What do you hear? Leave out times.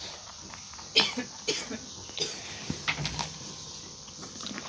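Irregular sharp clicks and taps as an Alexandrine parakeet pecks and bites at a clear plastic toy jar.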